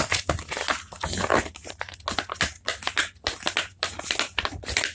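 Paper page of a comic book flipped quickly back and forth by hand, rustling and flapping in many short, irregular strokes.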